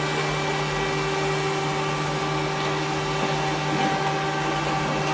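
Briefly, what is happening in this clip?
An engine or motor running steadily at constant speed: a continuous hum made of several steady tones, with no pauses or knocks.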